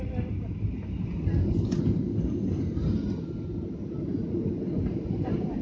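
Steady low rumble inside the cabin of a Ryanair Boeing 737 rolling along the ground: jet engine noise mixed with the wheels running on the tarmac.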